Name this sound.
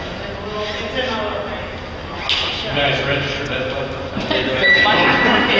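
metal detector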